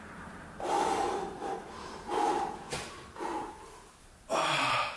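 A man breathing hard under exertion during a high-intensity dumbbell set: four forceful breaths about a second apart, the last one the loudest and sharpest.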